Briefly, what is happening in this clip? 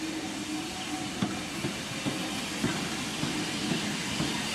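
Bulleid light pacific 34027 'Taw Valley' drifting in slowly tender-first, with steam hissing and a few sharp clanks from its wheels over the rail joints and points, growing louder as it nears.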